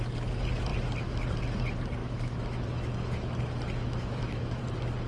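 Steady rush of river water flowing out below a hydroelectric dam, with a constant low rumble underneath.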